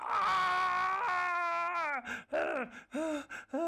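A human voice screaming and wailing in pain: one long held cry that slides down in pitch about two seconds in, followed by shorter cries that each drop in pitch.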